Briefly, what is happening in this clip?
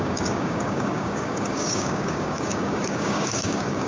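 Computer keyboard typing.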